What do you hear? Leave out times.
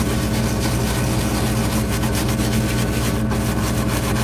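Toothbrush bristles scrubbing a laptop motherboard wet with 91% isopropyl alcohol.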